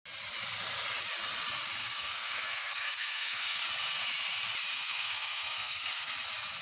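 Battery-powered TOMY Thomas toy engine running on plastic track, its small motor and gears giving a steady whir as it pulls two coaches round. The whir starts just after the opening and holds an even level.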